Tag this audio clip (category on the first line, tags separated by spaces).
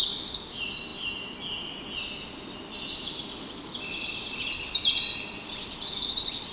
Soundscapes > Nature
data-to-sound field-recording natural-soundscape weather-data modified-soundscape Dendrophone artistic-intervention sound-installation raspberry-pi alice-holt-forest phenological-recording soundscape nature